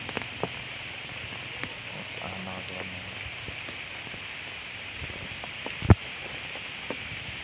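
Light rain falling steadily as a constant hiss, with scattered small drip-like clicks and one sharper click about five and a half seconds in.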